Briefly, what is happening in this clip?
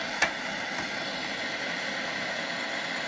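Gas blowtorch flame hissing steadily.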